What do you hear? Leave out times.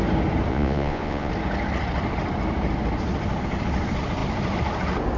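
Passenger train rolling past close by, its cars and power car rumbling and clattering on the rails.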